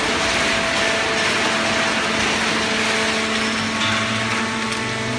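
Automatic horizontal hydraulic cardboard baler and its chain feed conveyor running: a steady mechanical noise with constant motor and pump hums. A deeper hum joins about three and a half seconds in.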